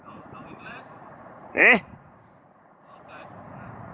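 A man's voice calls out once, briefly, with rising pitch, about two seconds in. Faint voice fragments and steady low background noise fill the rest.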